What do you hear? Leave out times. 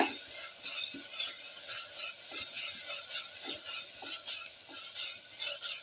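Sliced onions and green cilantro paste sizzling in oil in a pan as a spatula stirs them, with frequent short scrapes and knocks of the spatula against the pan.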